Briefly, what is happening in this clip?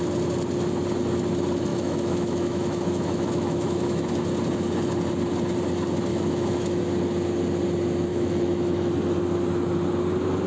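Rice combine harvester running steadily while its unloading auger discharges paddy grain.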